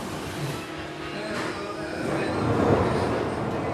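A stainless-steel sausage rack trolley being moved, its metal frame and casters rattling and rumbling, growing louder a little past halfway.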